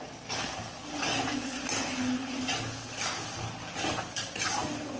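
A spatula stirring and scraping a thick pork curry with fresh coriander around a deep kadai pan, in short strokes about twice a second, with one sharp clink against the pan a little under two seconds in.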